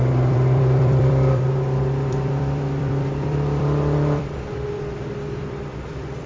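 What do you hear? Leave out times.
In-cabin sound of a MINI John Cooper Works GP2's turbocharged four-cylinder engine at full race pace. Its pitch climbs through each gear, drops at each shift, and falls away under braking for corners.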